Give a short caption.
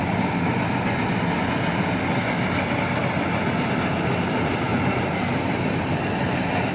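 Iseki HC80 rice combine harvester's engine running steadily as the machine works the paddy.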